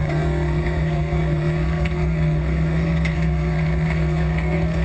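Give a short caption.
Side-by-side UTV engine running at a steady pitch under a loud low rumble while the vehicle drives through a creek.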